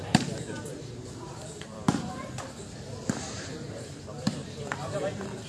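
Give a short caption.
A volleyball is struck by hand again and again during a rally.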